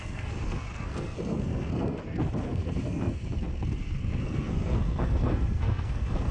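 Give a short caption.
Wind buffeting the microphone over the steady run of a Whyte G-170 mountain bike's tyres on a loose gravel trail at speed, with a continuous patter of small knocks and rattles.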